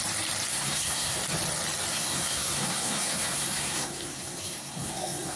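Sliced onions sizzling in hot oil in a kadhai, deep-frying on their way to golden brown: a steady hiss that is loudest at first and drops down about three and a half seconds in.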